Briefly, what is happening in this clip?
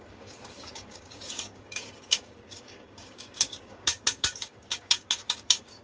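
Miniature toy plates and bowls clinking and tapping against each other as they are handled and stacked.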